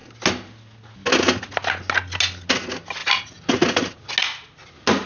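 Irregular series of about a dozen short, sharp clicks and knocks, with near quiet between them.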